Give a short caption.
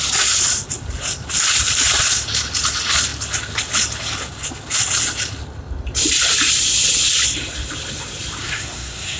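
Kitchen tap running into a stainless steel sink in three main spells.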